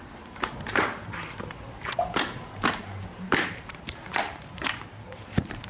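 Irregular scuffing footsteps, roughly two a second.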